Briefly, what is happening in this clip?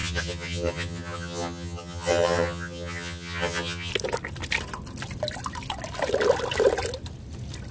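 Water trickling, pouring and dripping in irregular spells, with small clicks and knocks throughout.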